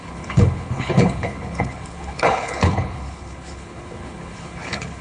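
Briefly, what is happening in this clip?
Handling noise picked up by a clip-on wireless microphone.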